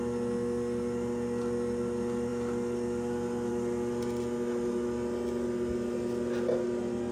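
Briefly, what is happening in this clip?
Horizontal masticating slow juicer's motor running with a steady electric hum.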